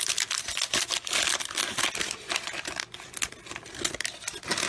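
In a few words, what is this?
card pack wrapper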